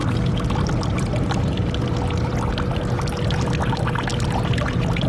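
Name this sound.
water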